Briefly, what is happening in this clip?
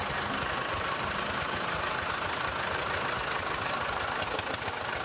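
Vintage tractor engines running as tractors drive past.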